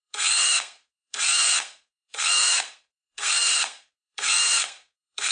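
Power drill driving screws: six short whirs about a second apart, each rising and then falling in pitch.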